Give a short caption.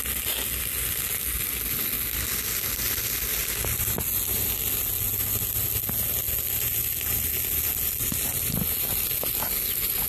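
Chicken and green-onion skewers sizzling on a wire-mesh grill.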